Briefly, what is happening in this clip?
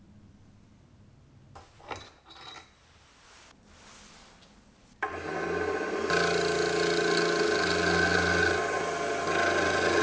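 Small milling machine running.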